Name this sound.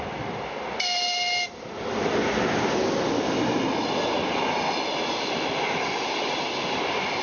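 passenger train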